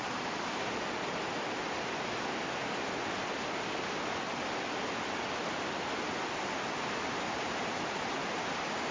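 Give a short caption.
Loud, steady rush of a big whitewater rapid, the river pouring and churning over rocks without a break.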